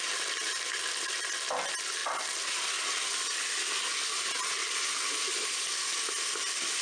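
Raw chicken pieces sizzling steadily in hot oil in the preheated bowl of a Cookeo multicooker on browning mode, with a couple of brief knocks about two seconds in as more pieces go in.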